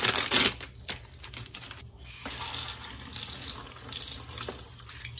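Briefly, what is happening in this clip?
Plastic packaging crinkling and lids clicking as glass food containers are unwrapped and handled.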